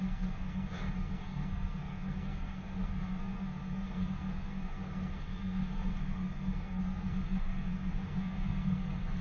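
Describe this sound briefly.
Tyne & Wear Metrocar running, heard from the driver's cab: a steady low rumble with a few faint clicks as it enters and runs through a tunnel.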